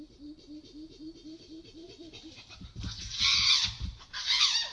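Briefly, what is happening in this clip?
Chimpanzee pant hoot.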